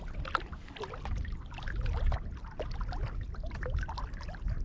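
Kayak paddling: water trickling and splashing off the double-bladed paddle with each stroke.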